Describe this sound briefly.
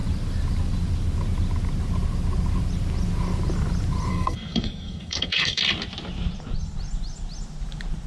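A low steady rumble.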